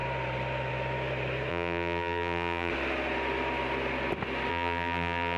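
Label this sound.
skid steer engine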